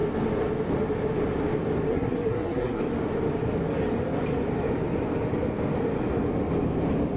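Moscow metro train of the 81-717/714.5A type running steadily: a constant rumble with a hum held on one note.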